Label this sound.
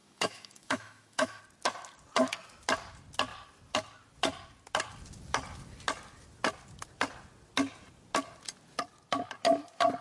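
axe chopping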